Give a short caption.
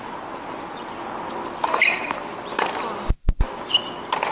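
A tennis rally on a hard court: several sharp racket hits on the ball.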